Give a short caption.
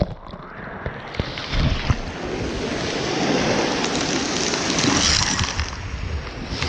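Sea surf washing over and around a camera at the water's edge.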